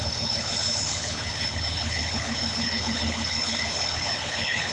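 Heavy rescue fire truck's diesel engine idling: a steady low rumble with a faint, even throb, and a thin high whine over it.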